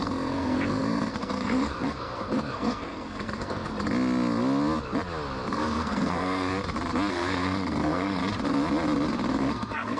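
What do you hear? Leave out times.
Two-stroke enduro dirt bike engine, a Yamaha YZ250X, riding off-road with the revs rising and falling again and again as the throttle is opened and closed.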